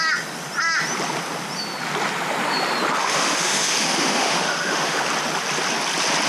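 Small waves washing in and lapping at the edge of a sandy shore, swelling and easing a couple of times. Two short harsh bird calls come near the start, and a few faint chirps follow.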